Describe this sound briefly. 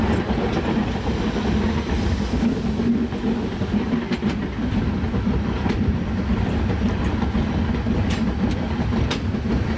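Metre-gauge train running along the track, heard from the rear cab: a steady rumble of wheels on rail with scattered clicks from rail joints.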